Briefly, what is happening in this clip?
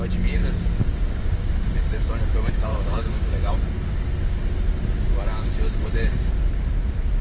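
Loud, steady low rumble of a coach's engine and road noise heard inside the cabin, with a man's voice talking faintly under it at intervals.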